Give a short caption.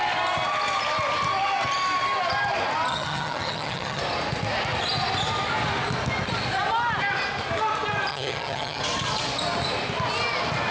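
Basketball game in a gym: a ball bouncing on a hardwood floor and players moving on the court, under steady chatter and calls from spectators and players, echoing in the hall.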